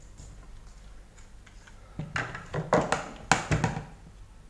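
Hard plastic parts of a Deerma VC25 vacuum's floor head clicking and knocking together as they are handled and pulled apart: a quick run of sharp taps about two seconds in, over in under two seconds.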